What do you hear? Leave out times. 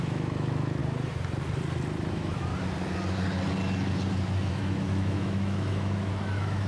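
Twin turboprop engines and propellers of a de Havilland Canada DHC-6 Twin Otter running on the runway.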